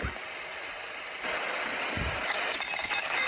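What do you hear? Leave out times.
A car tyre rolling slowly over rows of small objects (coloured glass light bulbs, squishy rubber toys, ceramic plates) and crushing them, with crunching and cracking throughout.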